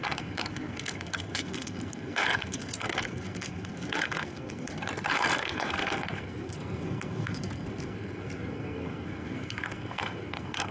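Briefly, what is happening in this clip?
Slate pencil sticks clicking and clattering against each other and the plastic tub as hands stir and sift through them, in irregular handfuls with a few longer spells of dense rattling.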